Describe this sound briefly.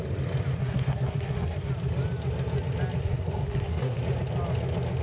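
Steady low rumble under indistinct background voices.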